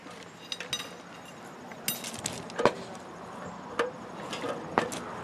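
A series of sharp metallic knocks and clinks, about six spread over a few seconds, some ringing briefly, from a Stanley hydraulic rail weld shear being handled and clamped on a steel rail to trim a fresh thermite weld.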